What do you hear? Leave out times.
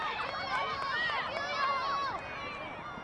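Many high voices shouting and calling over one another at once, from girls' lacrosse players and sideline spectators.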